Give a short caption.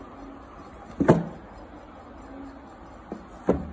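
A few sharp knocks as a rigid cardboard gift box is handled and opened.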